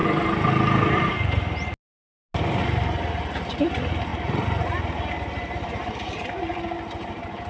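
Motorcycle engine running steadily under way, heard from on board. The sound cuts out briefly about two seconds in and eases off a little near the end.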